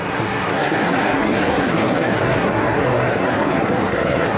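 A steady, even rumble of an Airbus A220 airliner's jet engines on final approach to land, growing a little louder over the first couple of seconds.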